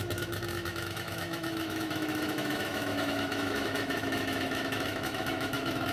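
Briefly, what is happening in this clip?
1996 Polaris Ultra 680 snowmobile's three-cylinder two-stroke engine, fitted with aftermarket SLP pipes, running steadily. Its pitch rises and falls a little a few times, with slight revving.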